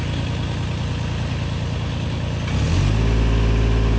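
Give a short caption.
Steady low engine hum.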